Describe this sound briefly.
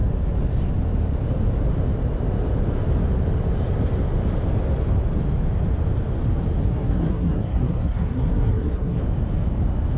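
Car driving along a road: steady low rumble of road and wind noise.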